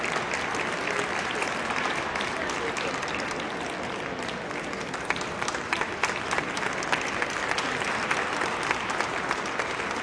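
Ringside audience applauding: a dense patter of hand claps that thins to fewer, sharper claps about halfway through.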